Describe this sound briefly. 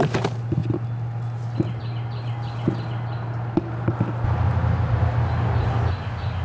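A steady low buzz of blowflies swarming over a bin of pupae.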